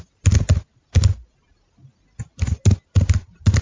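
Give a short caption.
Typing on a computer keyboard: about a dozen quick, uneven keystrokes.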